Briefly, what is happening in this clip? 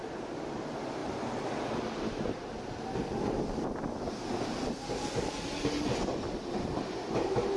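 E231 series 800-subseries electric commuter train pulling out of the station and accelerating past, its wheels clattering over the rail joints.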